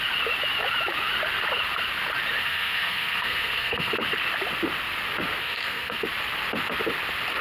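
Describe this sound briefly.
A small hooked fish splashing and thrashing at the water surface as it is reeled in beside a kayak.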